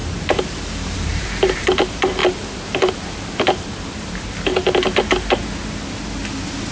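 Light, sharp clicks and taps coming a few at a time in irregular clusters, over a faint low hum.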